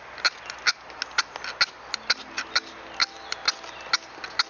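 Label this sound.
ferro rod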